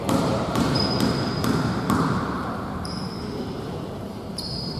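A basketball bouncing on a hardwood gym floor, several irregular thuds, with a few short high squeaks from sneakers on the court, the longest near the end.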